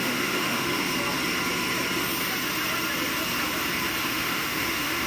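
Large sawmill band saw running steadily while its blade cuts lengthwise through a squared timber of yellow resin wood: a constant mechanical noise with a steady whine, with no pauses.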